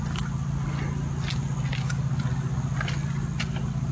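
A steady low hum with a few light clicks scattered through it, about five in four seconds.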